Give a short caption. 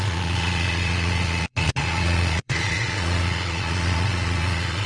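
Hegner Multicut 2S scroll saw running steadily, its blade cutting a wooden spoon blank, with a constant low hum.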